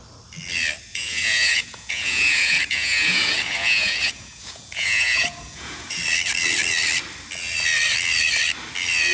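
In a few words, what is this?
nail drill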